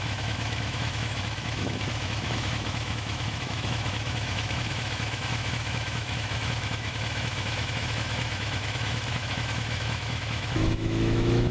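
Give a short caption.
1982 Suzuki GS1100E's air-cooled inline-four running under way.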